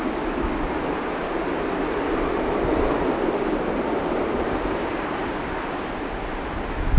Fort Snelling State Park - MSP 30R Landings From Fort Snelling State Park
Landing aircraft at Minneapolis/St Paul International Airport on Runway 30R recorded from Fort Snelling State Park